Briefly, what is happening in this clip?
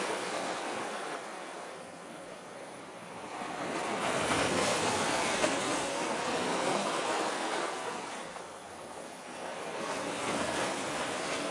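Small waves washing against the concrete tetrapods of a breakwater.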